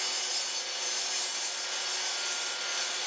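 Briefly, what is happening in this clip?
A series of wooden knocks and clunks as boards are handled and set down at the saw.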